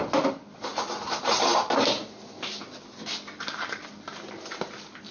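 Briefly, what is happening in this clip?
Handling noise of containers and utensils: irregular knocks, scrapes and rustles.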